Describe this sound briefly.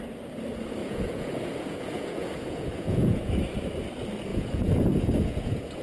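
Steady rush of river water around a rotary screw fish trap.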